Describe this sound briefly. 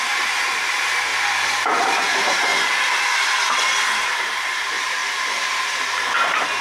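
Steady hiss, with sharp metallic clanks of crane lifting chains and the steel frame they hold.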